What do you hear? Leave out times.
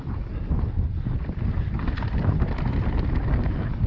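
Wind buffeting an action camera's microphone during a fast mountain-bike descent on a dirt trail, with a steady low roar and the clatter and knocks of the bike over bumps.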